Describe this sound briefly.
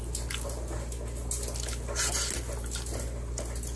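Close-miked chewing of a mouthful of pizza: a string of soft, wet mouth clicks and smacks.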